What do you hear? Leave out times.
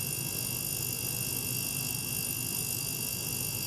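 Ultrasonic cleaner running with water in its tank: a steady high-pitched whine and hiss over a low hum.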